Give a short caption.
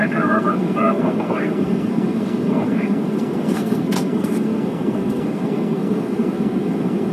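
Steady low rush of cockpit noise in a Boeing 717 on final approach with its landing gear down: airflow and engine sound. Four stretches of radio voice chatter come and go over it.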